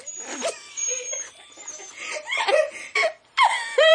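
A woman laughing in breathy, broken bursts.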